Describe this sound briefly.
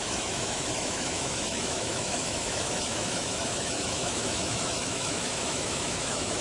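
Steady rushing of water pouring over rocks in a small stream cascade.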